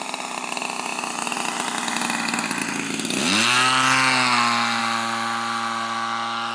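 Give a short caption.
Engine of a radio-controlled model biplane running as it flies low past.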